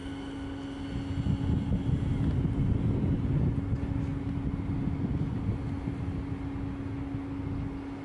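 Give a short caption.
Siemens Nexas electric train pulling away.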